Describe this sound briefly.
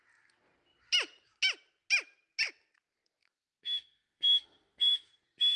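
Female grey francolin (teetar) calling: three runs of loud, shrill whistled notes.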